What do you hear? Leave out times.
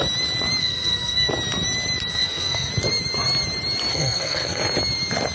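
A steady high-pitched whistle, with scattered light clicks and knocks.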